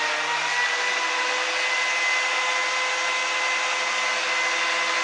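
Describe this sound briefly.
Angle grinder with a buffing pad running steadily against stainless steel.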